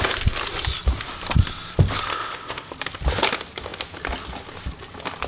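Close-up rustling and crinkling of a paper fast-food bag and a hamburger being handled near the microphone, with a few dull knocks.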